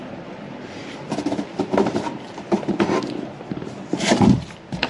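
Cardboard boxes knocking and rustling in an uneven string of bumps as cats climb about in them, with one louder thump about four seconds in.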